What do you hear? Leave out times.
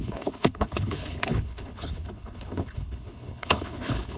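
Car floor carpet being pulled up by hand from the door sill: rustling and handling noise.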